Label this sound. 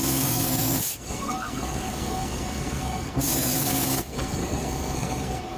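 cutting tool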